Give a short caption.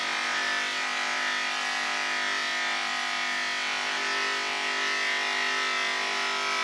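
Corded electric hair clippers buzzing steadily while cutting hair on a head, the pitch dipping briefly a few times.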